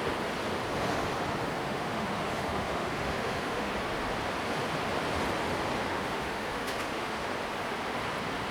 Dabaisha Diving Area, Lüdao Township - On the coast
On the coast, sound of the waves
Zoom H2n MS +XY
Lüdao Township, Taitung County, Taiwan